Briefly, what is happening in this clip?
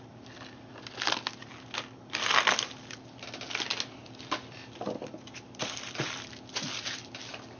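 Foil ration packet crinkling and rustling in the hands as it is handled and emptied of crackers.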